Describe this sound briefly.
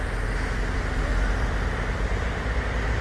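Steady low rumble of distant city road traffic.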